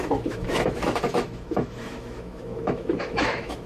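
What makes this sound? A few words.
handling noise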